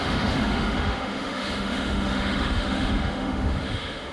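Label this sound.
helicopter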